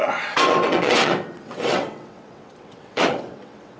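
A heavy cast iron skillet scraping against the iron top of a cookstove: four short rasps in the first two seconds, then one sharper scrape about three seconds in.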